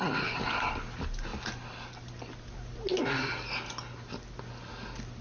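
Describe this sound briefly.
Close-miked chewing and mouth smacking on pig feet, with many small clicks.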